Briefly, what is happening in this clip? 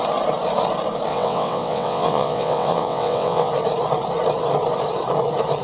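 A 150 mm titanium ice auger boring a hole through lake ice: steady, continuous grinding and scraping as the blades cut.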